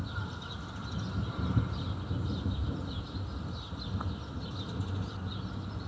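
Thunder rolling in a long, continuous low rumble that swells about one and a half seconds in, with small birds chirping repeatedly over it.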